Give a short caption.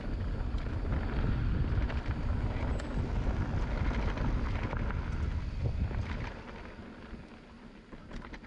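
Mountain bike riding over a rough trail.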